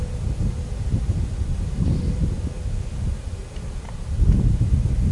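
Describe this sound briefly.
Wind buffeting the microphone.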